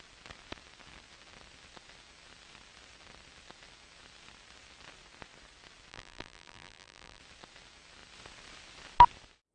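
Old-film crackle and hiss with scattered clicks and pops, ending in one short loud beep near the end, the countdown leader's 1 kHz sync pop, after which the sound cuts off suddenly.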